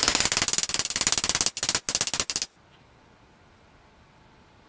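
Mallet rapidly tapping a new wet cylinder sleeve down into an Allis-Chalmers WD45 engine block, driving it past its soap-lubricated O-rings to seat on its shoulder. A fast run of sharp blows, with two short pauses, stops about two and a half seconds in.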